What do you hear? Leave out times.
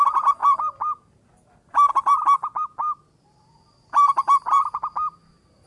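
Zebra dove (perkutut) singing.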